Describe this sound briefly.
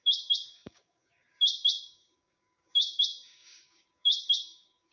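Caged quail (chinga batair) calling.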